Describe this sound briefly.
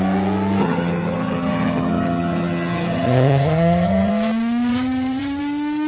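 A loud, siren-like wailing tone with many overtones.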